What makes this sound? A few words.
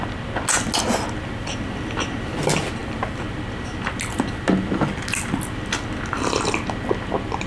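chewing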